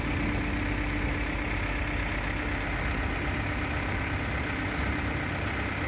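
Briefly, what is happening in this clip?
Four-cylinder turbocharged diesel engine of a 140-class wheeled excavator idling steadily, heard close up in the open engine bay.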